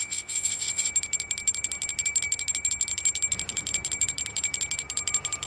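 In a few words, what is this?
jingling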